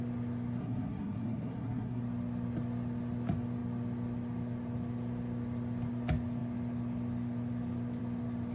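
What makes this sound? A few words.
microwave oven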